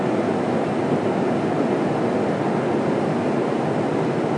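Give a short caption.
Steady, loud rush of airflow and engine noise inside a McDonnell Douglas KC-10A Extender tanker in flight.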